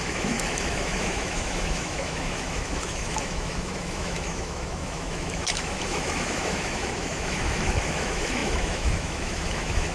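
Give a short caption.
Najerilla river flowing: a steady rush of running water, with a few sharp clicks standing out above it.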